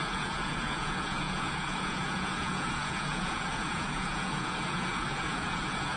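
Lampworking bench torch burning with a steady, unbroken rushing hiss while glass is heated in its flame.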